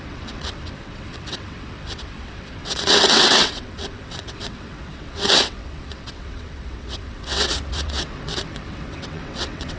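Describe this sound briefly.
Short, irregular bursts of hiss and crackle from a handheld ghost-box radio device with a telescopic antenna, a dozen or so in all.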